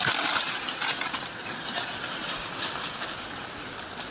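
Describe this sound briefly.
Steady high-pitched chorus of insects shrilling, even and unbroken.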